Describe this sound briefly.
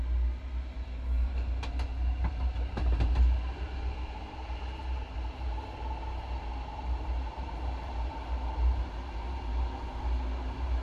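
Light rail train accelerating and running on track.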